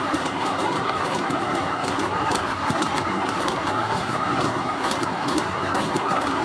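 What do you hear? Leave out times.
Soviet T-34 tank's V-2 V12 diesel engine idling steadily and loudly.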